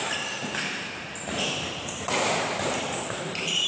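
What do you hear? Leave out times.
Badminton rally in a hall: several sharp racket strikes on the shuttlecock, echoing, with sports shoes squeaking on the court floor between the hits.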